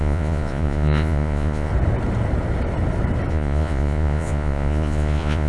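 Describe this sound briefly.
Steady low rumble of a car idling, heard from inside its cabin.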